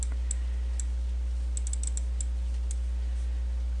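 Light computer mouse clicks, a few single ones early and a quick cluster in the middle, over a steady low electrical hum.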